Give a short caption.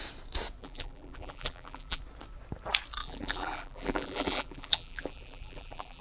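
A person eating a spicy maocai hot pot close to the microphone.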